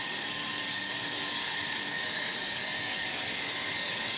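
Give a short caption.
Stone profiling cutting machines running.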